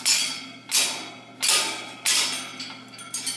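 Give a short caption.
Cockatoo playing in its metal wire cage, making sharp metallic clanks with a short ring after each. About six loud ones come in quick succession.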